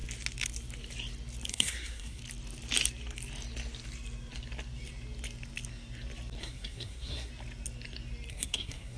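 A person biting into and chewing a mouthful of a raw vegan wrap rolled in a green leaf, with many small, sharp clicks as the food breaks between the teeth. A low steady hum runs underneath.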